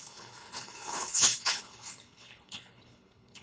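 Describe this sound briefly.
Sucking and slurping on a boiled crawfish.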